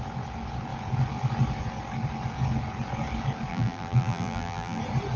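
A steady electrical hum with one constant tone, over an irregular low throbbing.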